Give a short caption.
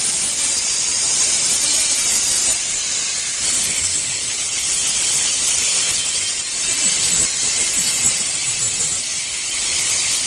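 Angle grinder with a polishing pad working along the edge of a granite slab: a steady, high-pitched hiss of pad on stone, easing off briefly a couple of times.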